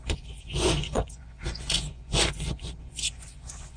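Handling noise: scattered light clicks, taps and short scrapes as a ZX Spectrum circuit board is turned around on the workbench and pliers are moved over it.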